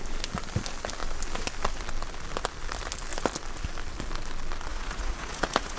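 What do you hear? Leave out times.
Steady rain falling and pattering, with many sharp individual drop hits throughout.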